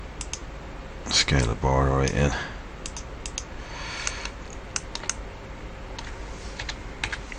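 Sparse computer keyboard and mouse clicks, single taps scattered through, with a short hummed vocal sound, like an "um", about a second in.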